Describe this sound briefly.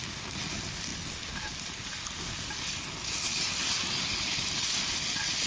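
Pork slices sizzling and frying in a cast-iron skillet as they are turned with chopsticks.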